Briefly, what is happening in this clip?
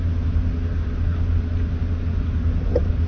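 Steady low mechanical hum of background machinery.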